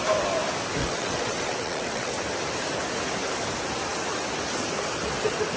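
Steady rush of a shallow river running fast over rocks in small rapids.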